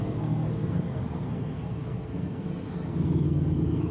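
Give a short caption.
MAN NG313 bus's horizontal straight-six D2866 turbo diesel running, with a thin high whine from its hydraulic radiator fan over the engine rumble.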